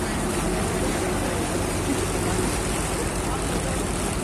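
Boat engine running with a steady low drone, over the rush of churning sea water.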